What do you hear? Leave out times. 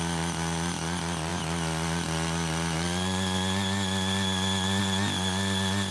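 Small petrol engine of a CY80 mini power tiller running steadily as its rotary tines work through weedy soil.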